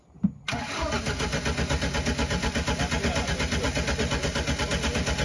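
Off-road car's engine being started: after a short knock, the starter and engine come in suddenly about half a second in and go on with a steady, even rhythmic pulse for about five seconds.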